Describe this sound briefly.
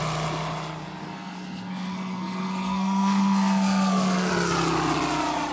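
Moki 250 radial engine of a giant-scale C-ARF Corsair RC model.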